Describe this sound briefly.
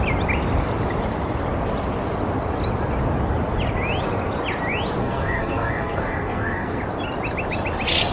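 Rural outdoor ambience: birds chirping in short rising calls over a steady high insect drone and a constant background hiss.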